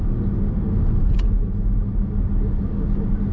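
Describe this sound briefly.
Nissan X-Trail Hybrid on the move, heard from inside the cabin: a steady low rumble of tyres and road noise.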